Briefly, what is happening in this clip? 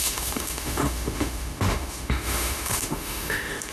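Foil trading-card pack wrappers being handled: faint scattered crinkling and crackling.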